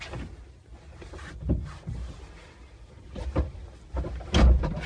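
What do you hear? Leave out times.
Handling noise inside a mini excavator cab: a series of knocks, bumps and rubbing against the cab's plastic panels and fittings.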